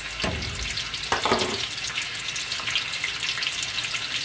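Sliced onions sizzling and crackling in hot vegetable oil in a large pot, a steady frying hiss.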